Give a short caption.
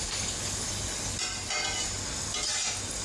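French fries sizzling in hot oil in an aluminium pot as they finish deep-frying. Scattered clinks and scrapes of a metal slotted spoon and wire strainer against the pot as the fries are lifted out.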